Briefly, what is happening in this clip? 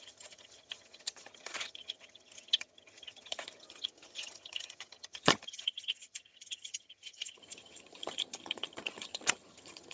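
Alaskan Malamute chewing raw beef ribs: irregular crunching on bone and wet tearing at the meat.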